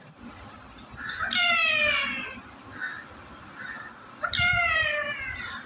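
Rose-ringed parakeet giving two drawn-out calls, each sliding down in pitch: the first about a second in, the second a few seconds later.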